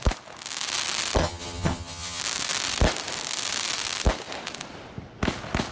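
Consumer firework going off: a hissing spray of sparks with sharp bangs about once a second. It ends with a quick string of about five cracks.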